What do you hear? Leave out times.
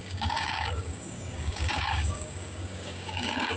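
Crisp, air-dried moringa leaves crackling as fingers press and stir them, in four short bursts.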